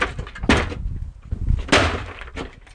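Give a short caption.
Wooden fence boards cracking and splintering under repeated heavy stamps from a boot.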